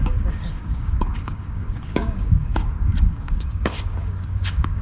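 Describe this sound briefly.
Tennis rally on a hard court.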